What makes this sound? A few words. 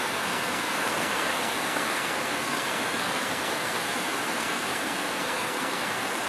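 rain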